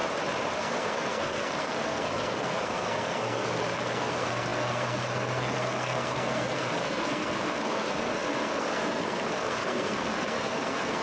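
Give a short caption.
Steady, even background hiss.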